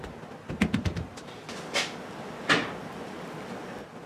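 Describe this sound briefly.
Headliner material being stretched and pressed onto a car's roof frame by hand.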